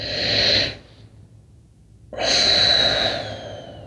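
A person breathing out twice, in long, breathy sighs: a short one at the start and a longer one in the second half.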